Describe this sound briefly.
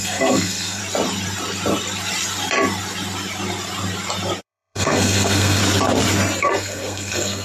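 Chopped onions sizzling in hot ghee in a nonstick kadhai, stirred and scraped around the pan with a spatula in short, irregular strokes as they fry toward golden.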